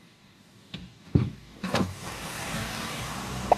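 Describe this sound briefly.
Camera handling noise: knocks and rustling as the camera is moved around against a bag and crinkly snack packets, over a steady low hum.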